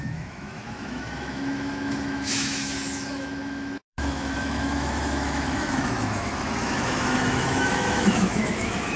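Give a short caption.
Waste Management front-loader garbage truck engine and hydraulics running, with a whine that rises and falls in pitch as the lift works.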